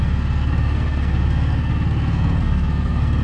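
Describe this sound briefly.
Small boat outboard motor running steadily as the boat travels.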